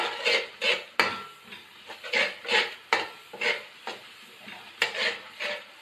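Metal spatula scraping and stirring a spice masala being fried in oil in a steel karahi: repeated scrapes of metal on the pan, about two or three strokes a second.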